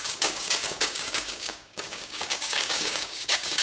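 Scissors snipping repeatedly through a sheet of paper, with the paper rustling as it is turned, and a short pause about halfway through.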